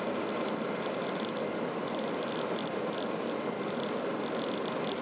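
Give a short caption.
Airbus A320 landing rollout heard from the cockpit: a loud, steady rush of engine and runway noise with a fine, rapid rattle over it.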